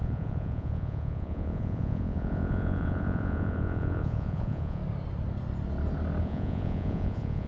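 TVS Ntorq 125 scooter's single-cylinder engine running steadily under way, mixed with the road noise of surrounding traffic. A higher steady tone sounds for about two seconds near the middle.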